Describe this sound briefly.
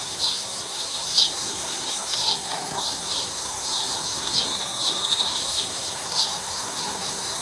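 Insects chirping.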